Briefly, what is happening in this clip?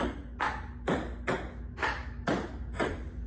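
Table tennis ball bouncing between paddle, table and wall in a solo practice rally.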